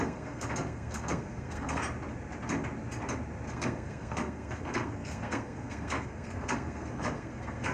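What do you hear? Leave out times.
Hand crank of a semi-trailer's landing gear being turned.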